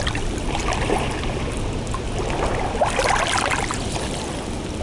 Kings, Subd. B, NS, Canada - High tide rippling stones at the base of the red cliff
A cove reached by wooden steps down the red earth cliffs of the Blomidon National Park. The sea here is part of the Minas Basin, which has the highest tidal rise and fall in the world. Even during this recording it has risen 4cm and swamps the microphones, which fortunately don't seem to mind so much.